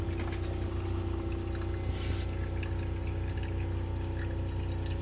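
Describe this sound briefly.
Water poured in a circular motion over coffee grounds in a pour-over coffee maker's mesh filter, with brewed coffee trickling through into the glass carafe below. A steady low hum runs underneath.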